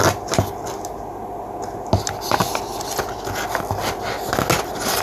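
Handling noise from an airtight pouch being worked open: the material crinkles and there are a few short, sharp clicks and snaps, including a close pair near the end.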